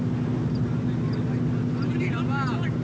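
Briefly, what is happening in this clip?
A steady low mechanical drone, like a running engine, hums throughout.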